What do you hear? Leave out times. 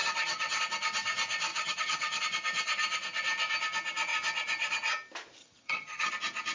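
Rapid back-and-forth hand scrubbing with an abrasive on the oil-soaked, rusty surface of a cast-iron drill press table, rubbing off the rust.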